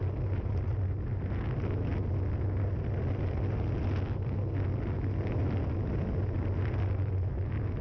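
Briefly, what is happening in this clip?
Wind rushing and buffeting over a small camera's microphone during a fast downhill descent on a paved road, a loud, steady rumble that doesn't let up.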